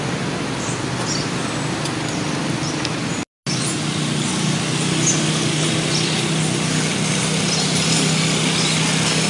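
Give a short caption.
Steady outdoor background noise with a low hum and a few faint, short high chirps.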